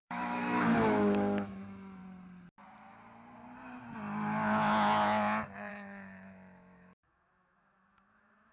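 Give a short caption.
Rally car engines revving hard as the cars pass at speed, in several short clips that cut off abruptly. Later a quieter engine builds as it approaches, passes and fades.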